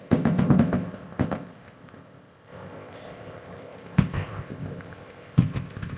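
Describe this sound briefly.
Fireworks display.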